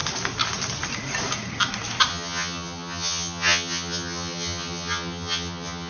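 Baby macaques eating rice by hand: irregular small clicks and smacks of chewing and handling food, loudest about three and a half seconds in.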